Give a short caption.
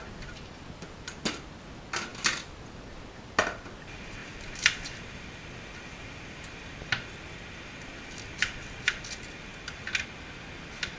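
Kitchen knife slicing a red onion on a plastic cutting board: scattered sharp taps of the blade meeting the board.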